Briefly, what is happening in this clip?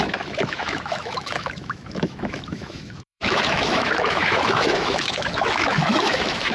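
Double-bladed kayak paddle strokes: the blades dipping and splashing in lake water in an irregular rhythm, with some wind on the microphone.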